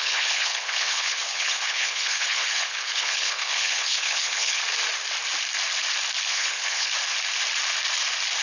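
Steady hiss of a fountain's spray falling onto a pond's surface.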